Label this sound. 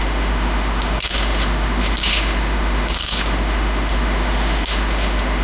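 cabbage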